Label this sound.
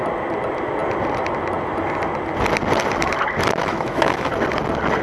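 car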